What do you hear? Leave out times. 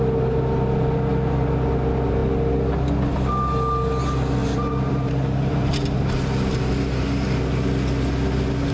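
Loader engine running steadily under working load while scraping manure slop down a concrete barn alley.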